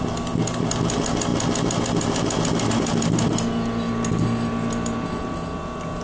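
Sewing machine doing free-motion embroidery: the needle stitches in a rapid, even run for about four seconds, then the machine runs on more quietly with a single knock about four seconds in.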